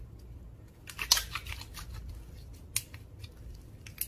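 Slime being mixed, giving off crackling clicks and pops: a quick cluster about a second in, then single sharp pops near the middle and near the end.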